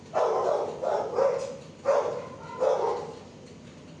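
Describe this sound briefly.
Dogs barking in a shelter's kennels.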